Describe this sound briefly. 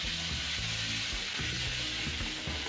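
Chili sambal scraped from a stone mortar into a hot oiled wok with a metal spatula, sizzling and frying as it hits the oil and is stirred, with spatula scrapes and clinks against the mortar and wok.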